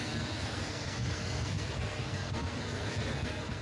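Wind blowing across an outdoor microphone: a steady, low rumbling noise with a thin hiss above it, which drops away just before the end.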